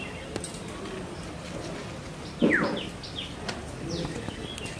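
Bird calling: one clear downward-sweeping chirp about halfway through, then a few shorter falling chirps, with faint scattered clicks.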